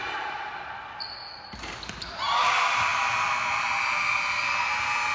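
A basketball bouncing on a hardwood gym floor over crowd noise, then about two and a half seconds in a gym scoreboard horn comes on loud and steady and keeps sounding.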